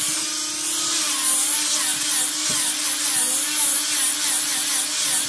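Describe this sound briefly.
Electric angle grinder with a sanding disc running steadily while sanding a curved wooden table leg: a constant motor hum over a rasping hiss from the disc on the wood. The motor pitch shifts slightly a few times as pressure on the disc changes.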